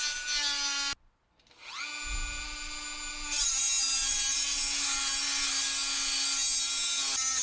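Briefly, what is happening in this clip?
Dremel rotary tool with a cut-off wheel running at high speed and cutting into the ITX case's frame and perforated metal mesh panel: a steady high whine with a grinding hiss.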